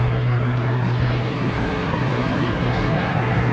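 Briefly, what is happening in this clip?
Gas chainsaw running steadily at high speed while cutting through a large oak trunk, with an even, unbroken engine note.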